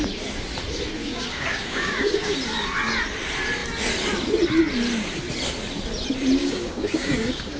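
Many caged birds calling together: low cooing calls that rise and fall, mixed with higher chirps.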